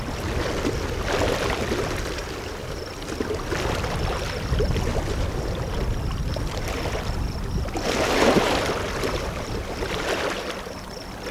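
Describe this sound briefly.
Wind buffeting the microphone and water lapping.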